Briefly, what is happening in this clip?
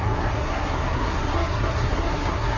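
Ural-4320 army truck's diesel engine running steadily under way, heard from inside the cab as a constant low drone with drivetrain and road noise.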